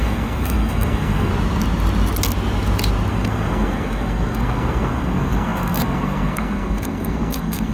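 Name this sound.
vehicle and chisel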